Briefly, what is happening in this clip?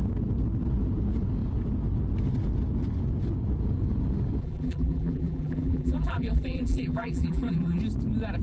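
Loud, steady low rumble of a car driving at road speed, heard from inside the cabin: tyre and engine noise, with occasional faint clicks.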